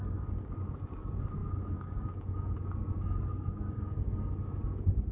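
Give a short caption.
Steady low rumble of tyres and engine heard inside a car cruising at highway speed.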